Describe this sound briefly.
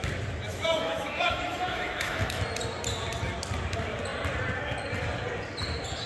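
A basketball bouncing and dribbling on a hardwood gym court, with short knocks throughout, in a large hall with reverberation.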